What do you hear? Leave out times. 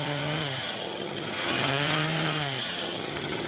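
Stihl two-stroke chainsaw with a carving bar cutting into a log.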